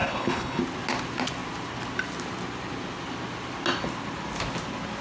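A rubber spatula scraping and knocking against stainless steel mixing bowls as soufflé base is tipped and scraped from one bowl into another: a scattering of light clicks and taps, one of the sharpest about four seconds in.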